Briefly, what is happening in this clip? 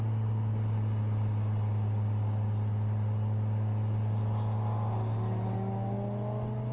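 Ford Focus RS Mk2's turbocharged 2.5-litre five-cylinder engine with a Mountune 420 bhp conversion and full Milltek exhaust, heard from inside the cabin while driven hard on track.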